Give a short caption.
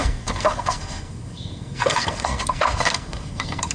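Scattered light clicks and taps of small plastic toy cars being handled and set down.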